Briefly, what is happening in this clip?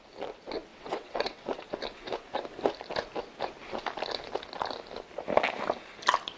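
Close-miked eating of a soft coconut-coated milk custard roll: bites and chewing with many small mouth clicks and smacks.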